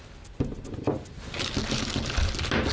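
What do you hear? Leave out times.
Clear plastic packaging bag crinkling and rustling as it is handled and pulled open by hand, with several sharp crackles spread through it.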